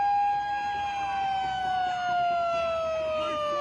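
A siren wailing, one high tone with strong overtones. It holds high, sinks slowly for about three and a half seconds, then swoops sharply back up at the end.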